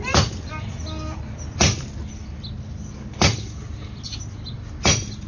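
A pelu, a Samoan machete, chopping into the trunk of a small tree: four sharp blade strikes into wood, evenly spaced about a second and a half apart.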